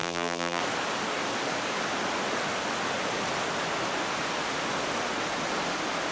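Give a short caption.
Shallow river babbling over rock ledges and stones: a steady, even rush of water.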